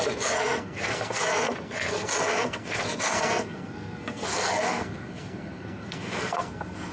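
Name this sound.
marking gauge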